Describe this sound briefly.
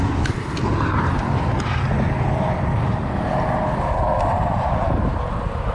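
Steady rumble of highway traffic mixed with wind on the microphone, with scattered light clicks and rustles of fishing gear being handled.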